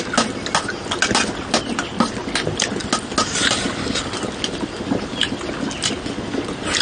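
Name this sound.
chewing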